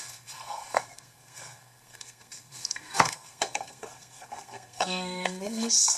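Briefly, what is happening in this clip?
Thin wooden craft pieces knocking and clattering as a small wooden drawer is handled and slid into a wooden drawer unit, with scattered sharp clicks and taps.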